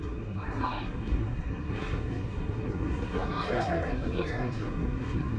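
Indistinct voices of people talking, about half a second in and again in the second half, over a steady low hum.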